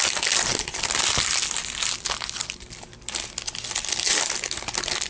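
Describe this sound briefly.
Foil wrappers of Panini NBA Hoops trading card packs crinkling and tearing as the packs are handled and ripped open. It comes in irregular crackly bursts, one after another.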